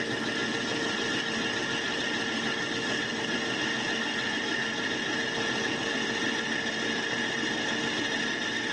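A vacuum cleaner running steadily to draw off dust while a metal lathe bores out a Tufnol (resin-bonded fabric) gear blank with a boring bar. The result is a loud, even noise with a steady whine in it.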